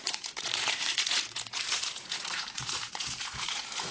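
Crinkly metallic foil wrapper being crumpled and pulled open by hand, giving a continuous dense crackling.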